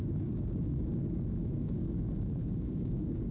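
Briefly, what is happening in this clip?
Cabin noise of a Boeing 737-800 on its takeoff roll: the CFM56-7B engines at takeoff thrust and the rumble of the wheels on the runway, a loud, steady roar heard from inside the cabin.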